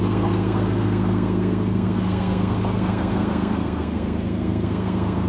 On the banks of the river, The sound of river, Passenger ships
Zoom H2n MS+XY
Tamsui District, New Taipei City, Taiwan, January 2017